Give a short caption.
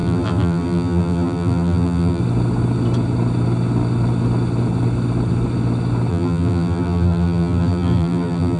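Air-conditioning equipment running: a loud, steady motor hum with a strong low tone and overtones.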